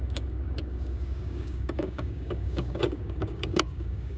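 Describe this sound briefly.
Plastic clicks and knocks from handling a Baiting 500 bait boat.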